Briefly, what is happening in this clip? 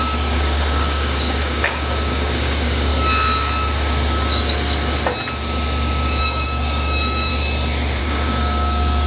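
Delta Unisaw cabinet table saw starting up and running steadily, with its blade set low, making several brief shallow shoulder cuts across teak rails for tenons.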